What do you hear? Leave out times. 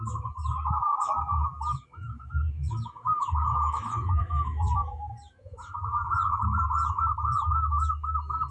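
Zebra dove (perkutut) singing.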